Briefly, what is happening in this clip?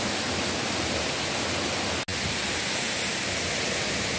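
Waterfall cascading down a rock face: a steady, unbroken rush of falling water.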